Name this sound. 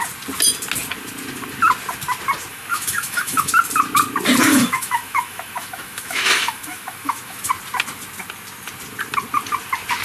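puppy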